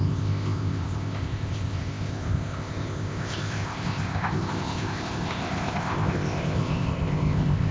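A steady low engine drone runs throughout, with a light clink about three seconds in.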